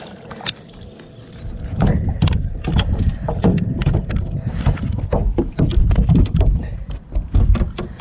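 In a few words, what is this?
fish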